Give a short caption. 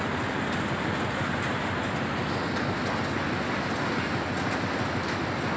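Groundnut grading machine in a seed mill running steadily, with a constant rattle of shelled groundnut kernels pouring through it.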